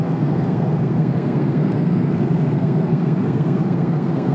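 Passenger aircraft cabin noise in flight: a steady low rushing drone of engines and airflow, even in level throughout.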